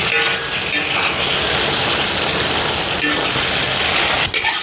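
Chopped meat sizzling and frying in a steel discada disc (cowboy wok) with a steady hiss, while a metal spatula stirs it, knocking sharply against the pan about four times, one knock ringing briefly.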